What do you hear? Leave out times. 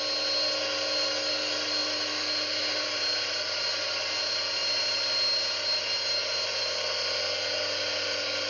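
Electric motor driving a high-speed train of 3D-printed plastic gears running in lubricating fluid under a clear cover: a steady high-pitched whine over a hissing noise.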